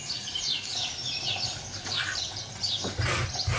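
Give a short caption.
Raw beetroot rubbed on a hand-held metal grater.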